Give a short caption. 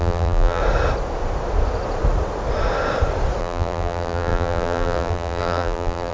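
Bull elk bugling.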